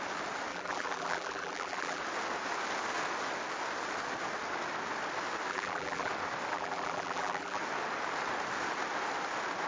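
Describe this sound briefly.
Steady wind rush over a helmet-mounted camera on a sport motorcycle moving at road speed, with the engine buried underneath.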